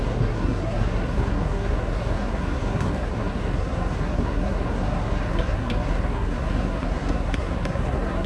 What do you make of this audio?
Soundscapes > Urban
field recording of the postboat being hoisted ashore